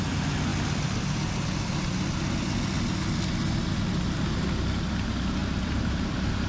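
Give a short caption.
Vintage Bugatti Grand Prix-style racing car engines running. One revs up as the car pulls away.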